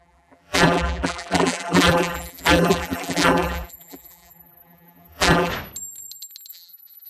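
Gunshots: a rapid series of about five shots within three seconds, then one more about two seconds later. A thin, high, steady ringing tone carries on after them.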